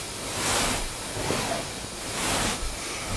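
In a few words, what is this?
clothing rustle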